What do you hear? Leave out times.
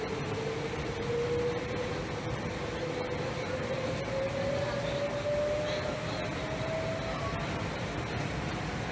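Inside a KL Monorail four-coach train running on its elevated beam: a steady rumble of the rubber-tyred train under way, with a motor whine rising slowly in pitch as the train picks up speed.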